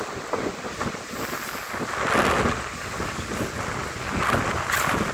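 Wind buffeting the microphone in gusts, an uneven rumbling hiss that swells about halfway through and again near the end.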